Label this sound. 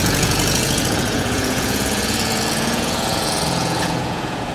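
van engine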